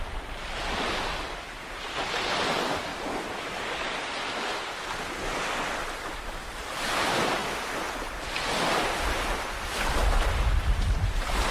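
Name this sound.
lake waves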